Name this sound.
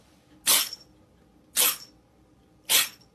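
cat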